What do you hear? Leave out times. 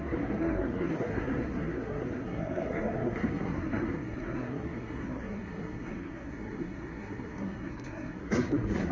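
Inside a moving R188 subway car: the steady rumble and rattle of the train running through the tunnel, with wheel-on-rail noise.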